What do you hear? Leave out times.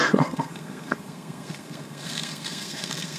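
Close handling noise as the camera is moved and set down in grass.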